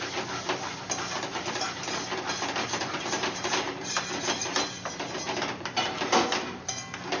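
Curry base of onions, peppers, spices and tomato puree sizzling in a frying pan on a gas burner while a metal spoon stirs it, scraping and clacking against the pan again and again.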